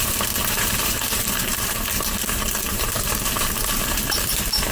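Ketchup, sausage and a little olive oil sizzling in a frying pan: a steady hiss dotted with small crackles.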